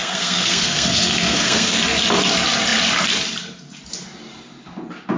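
Grohe Euphoria SmartControl hand shower spraying water onto the floor of an acrylic bathtub as a steady hiss. The spray cuts off about three and a half seconds in.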